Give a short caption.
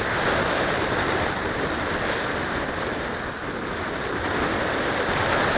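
Rushing airflow over a Mijet slope-soaring glider, picked up as wind noise on its onboard camera's microphone, with no motor.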